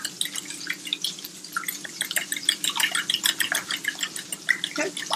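A fork beating two raw eggs in a ceramic bowl: rapid, irregular light clicks and wet ticks as the fork whisks the liquid egg and taps the bowl.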